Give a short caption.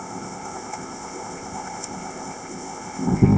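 Scuba diver breathing through a regulator underwater.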